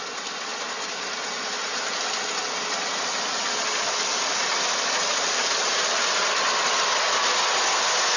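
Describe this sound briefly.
Kubota ER470 four-row combine harvester running as it cuts lodged, typhoon-flattened rice: a steady mechanical drone of engine and harvesting machinery.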